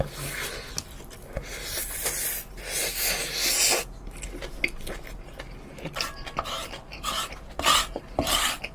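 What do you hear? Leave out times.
Close-up chewing of a mouthful of kimchi fried rice, in irregular crunchy bursts.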